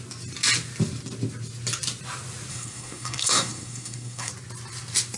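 Cutout footprints being pulled off a whiteboard and handled: a few light taps and rustles, the loudest tap about three seconds in.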